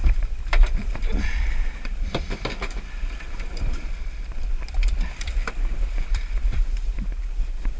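Wind buffeting an action camera's microphone in a steady low rumble, with scattered knocks and clicks of fishing gear and handling against a small fibreglass boat's deck.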